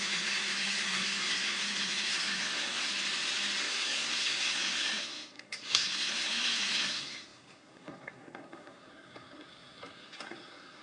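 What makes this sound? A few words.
model turntable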